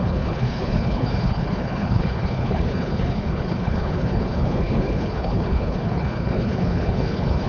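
Steady jet aircraft turbine noise on an airport apron: a low rumble under a faint, even high-pitched whine.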